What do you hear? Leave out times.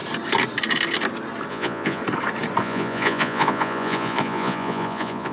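Handling noise of a wiring harness and cable being fed down through the dashboard's plastic cavity: irregular rustles, light clicks and taps of connectors and cable against plastic trim.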